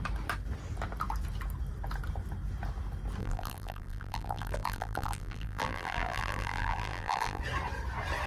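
Metal spoon stirring a thick soup in an enamel pot, with small clinks against the pot now and then. About five seconds in, chickpeas are poured from a glass jar into the soup with a brief rustle and splash. A sharp clink near the end is the loudest sound.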